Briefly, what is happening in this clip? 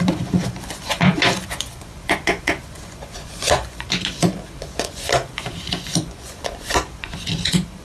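A deck of tarot cards being shuffled by hand, a run of irregular clicks and short flutters.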